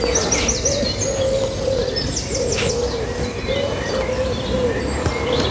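Birdsong: short high chirps and quick trills, over a low wavering call that repeats steadily.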